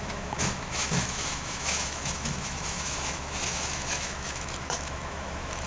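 Small sealed plastic sauce cup handled against a cardboard meal box: light, scattered clicks and rustles of plastic and cardboard, with one sharp tap about four and a half seconds in as the cup is set down on the box.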